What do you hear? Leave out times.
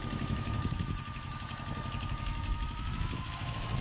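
Zen-Noh ZB6000 compact tractor engine running.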